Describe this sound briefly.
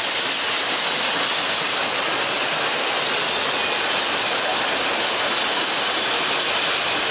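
Freight train of autorack cars rolling past: a steady, unbroken noise of steel wheels running on the rails.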